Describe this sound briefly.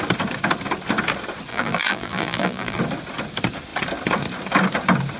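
Rain pattering in scattered drops on glass.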